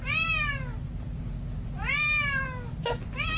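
Long-haired tabby cat meowing three times, each call rising and then falling in pitch, the third shorter and fainter. A short sharp knock comes between the second and third meows.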